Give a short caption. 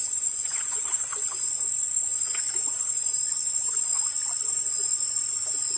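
Shallow stream water trickling and lapping around a wading man's legs.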